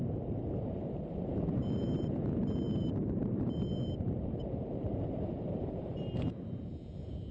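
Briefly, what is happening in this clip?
Wind buffeting the action camera's microphone in flight.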